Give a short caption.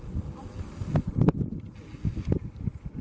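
Piton de la Fournaise's lava fountains erupting.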